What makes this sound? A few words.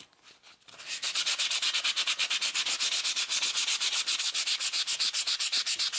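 rubbing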